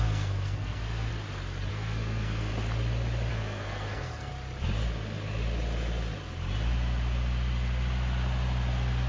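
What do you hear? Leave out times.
Toyota Land Cruiser 70-series 1HZ diesel engine running at low revs as it crawls over rocks.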